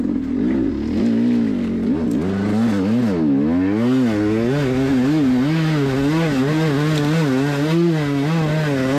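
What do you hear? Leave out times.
Dirt bike engine running at low revs with frequent small throttle changes as the bike picks its way over rocks, with knocks and scrapes of the tyres on stone.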